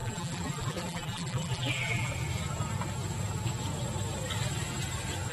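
Outdoor ambience: a steady low rumble and a constant thin high tone, with one short call about two seconds in that falls in pitch and then holds briefly.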